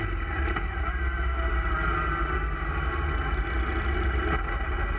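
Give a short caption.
A column of motorcycles riding past one after another in the opposite direction, their engines sliding in pitch as each goes by. Under them is a steady engine drone and heavy wind rumble on the microphone of the moving vehicle.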